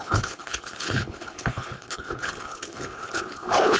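Clear plastic packing tape being peeled and crumpled off a cardboard box: irregular crinkling and crackling, with a louder rustle near the end.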